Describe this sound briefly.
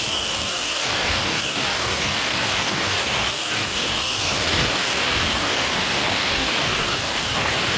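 Consul 7.5 kg top-loading washing machine running with a very loud, steady scraping noise, the fault the repairer is trying to find.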